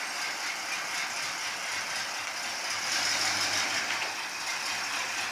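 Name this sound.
truck engine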